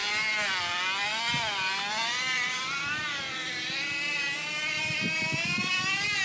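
Crushed plastic water bottle wedged against a spinning bicycle wheel's spokes, flapping against them to make a motor-like buzz. Its pitch wavers up and down with the riding speed and climbs near the end.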